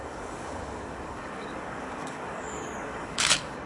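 Pentax K-5 II DSLR shutter firing once: a single short mirror-and-shutter click about three seconds in, over a faint steady background hiss.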